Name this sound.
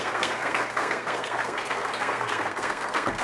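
audience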